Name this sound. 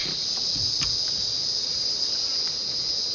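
insects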